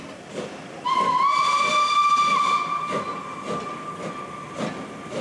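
Steam locomotive whistle giving one long blast about a second in, loudest for a second and a half, then held more faintly until near the end, as the train pulls away. The regular clatter of the moving train runs underneath.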